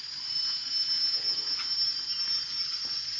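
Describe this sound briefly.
Steady high-pitched drone of insects in tropical greenery.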